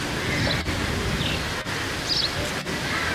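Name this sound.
bird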